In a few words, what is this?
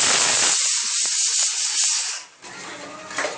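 frying food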